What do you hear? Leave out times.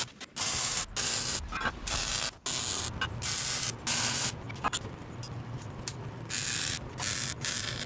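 Miller MIG welder tacking and running short beads on steel square tube.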